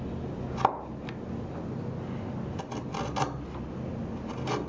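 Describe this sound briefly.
Short, crisp cutting strokes of a sharp steel blade paring thin shavings from a small wooden kumiko piece held against a jig, about eight strokes at uneven intervals over a low steady room hum.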